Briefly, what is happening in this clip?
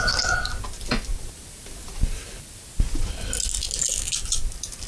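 Handling noise as a laptop charger and its cable are fetched and plugged in.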